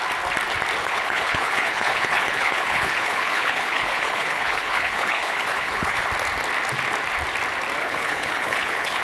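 An auditorium audience applauding steadily, a dense sustained clapping from a large crowd that starts suddenly right at the start.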